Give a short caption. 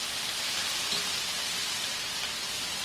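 Corn tortilla pieces deep-frying in hot oil: a steady sizzle with a few scattered small pops, as they are turned with a wire skimmer until golden.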